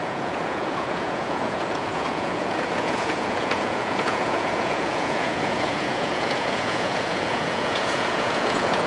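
Steady city street noise: an even rush of traffic and general outdoor din with no distinct events.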